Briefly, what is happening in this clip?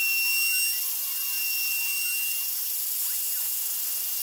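A homemade CNC router V-carving pine: the router spindle runs with a steady high whine and hiss, while its Nema 17 stepper motors add faint whines that rise and fall in pitch as the axes move.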